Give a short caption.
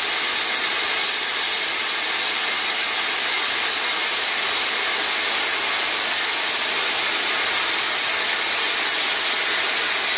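Steam locomotive hissing steadily as steam escapes.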